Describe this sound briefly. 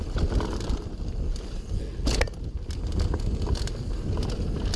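GT Sanction mountain bike descending a loose gravel trail, heard from a chest-mounted camera: a constant rumble of tyres over stones and wind on the microphone, with rattling from the bike and a few sharp knocks as the wheels strike rocks.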